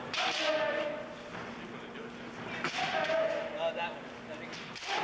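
Kendo fighters' kiai: three long shouted yells, about two and a half seconds apart, each starting with the sharp impact of a strike.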